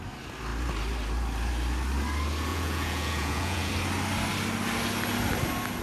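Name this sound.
garbage truck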